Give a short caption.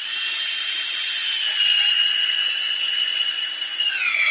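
Festool CXS 12V compact cordless drill driver driving a long wood screw into a block of wood.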